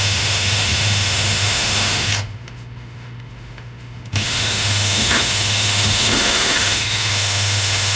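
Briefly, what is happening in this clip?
Drill spinning a wire wheel against a parallel clamp's metal bar, scrubbing off dried wood glue: a steady motor whine with the scratch of the wire bristles.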